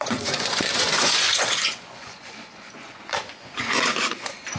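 Gold glitter slime squeezed and poked by fingers against a tabletop, crackling and popping for a couple of seconds, then a few sharper clicks and short crackles.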